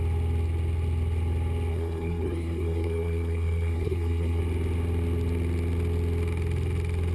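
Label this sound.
aircraft engine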